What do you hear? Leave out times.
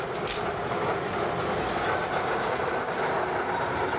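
TU7A narrow-gauge diesel locomotive's engine running loud and steady as the uncoupled locomotive moves off from the passenger cars.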